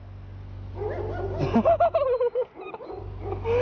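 A high, wavering vocal call drawn out over about a second and falling in pitch, then a shorter call near the end, over a steady low hum.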